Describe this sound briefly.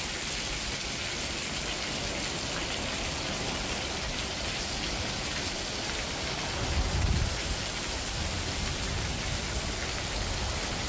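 Heavy rain falling at night, a steady even hiss of drops.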